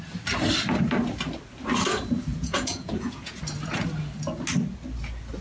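Classroom room noise of children sitting at their desks: scattered small knocks, clicks and paper rustles, the strongest about one and a half seconds in.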